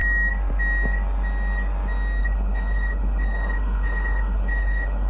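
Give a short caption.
An articulated lorry's reversing alarm giving steady, evenly spaced high beeps as the lorry manoeuvres, over a steady low hum.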